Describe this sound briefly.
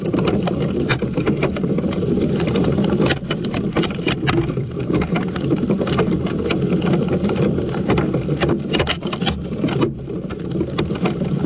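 Hail and rain pelting a GoPro and the wooden deck around it: a loud, steady rumbling wash with many sharp clicks of hailstones striking.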